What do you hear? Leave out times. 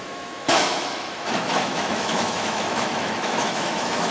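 Ficep Excalibur CNC band-saw line for steel beams running with a steady machine hum, punctuated by metal clanks as the steel profile is clamped and moved on its roller conveyors.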